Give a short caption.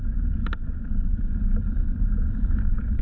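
Mountain bike riding over a dirt trail: a steady low rumble of tyres and wind on the microphone, with scattered sharp knocks from bumps and roots.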